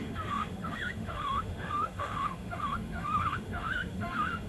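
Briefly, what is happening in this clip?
A guinea pig wheeking.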